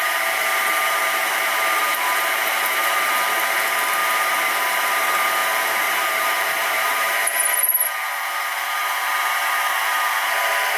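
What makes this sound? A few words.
milling machine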